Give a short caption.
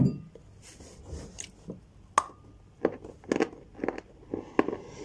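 A person biting and chewing a block of dry sawn chalk, Sevryukovo edible chalk, dipped in soaked chalk paste. It starts with a few soft scrapes.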